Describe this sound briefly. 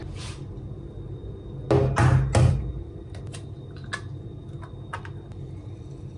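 Eggs knocked against the rim of a clear plastic measuring jug and broken into water.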